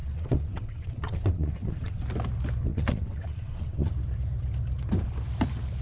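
Small fishing boat's engine running steadily, with scattered sharp knocks as a hooked queenfish is hauled in on a handline.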